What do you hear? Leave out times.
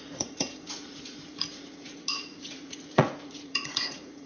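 Metal fork clinking and scraping against a ceramic bowl as tuna is mixed, in irregular taps and knocks, some of the clinks ringing briefly. A steady low hum runs underneath.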